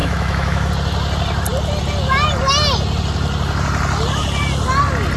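A loud, steady low rumble with faint voices behind it, cutting off abruptly near the end.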